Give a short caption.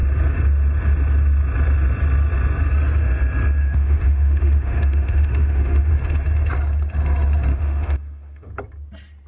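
Ultralight aircraft in flight: the engine and propeller make a loud, steady drone with a deep hum under it.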